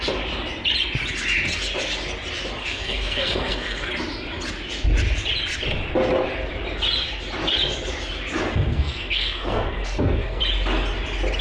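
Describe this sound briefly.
A roomful of caged budgerigars chirping and chattering continuously, with a few brief knocks.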